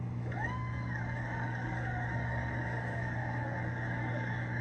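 A radio broadcast in a gap between spoken segments: a steady low hum, with a faint tone that slides up about half a second in and then holds.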